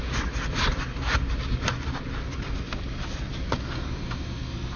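Scattered knocks and rustles from a refrigerant pipe and cables being handled and straightened overhead in a ceiling space, over a steady low hum.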